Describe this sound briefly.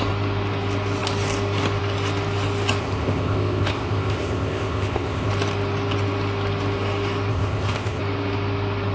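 Steady low mechanical hum, with a few scattered light clicks and taps.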